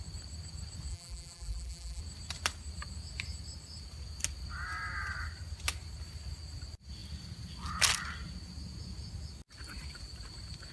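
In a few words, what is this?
crow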